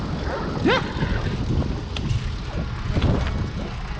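Steady low rumble of wind buffeting the microphone and bicycle tyres rolling on asphalt, from a fixed-gear bike being ridden along a street.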